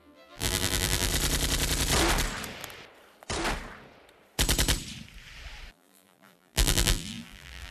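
Automatic rifle fire: one long burst of about two seconds, a single shorter report, then two short bursts about two seconds apart, each trailing off in echo.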